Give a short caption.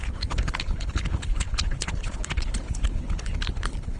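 Close-miked chewing and lip-smacking of a big mouthful of rice and curry, a dense run of wet clicks and squelches, with fingers mashing rice on the plate.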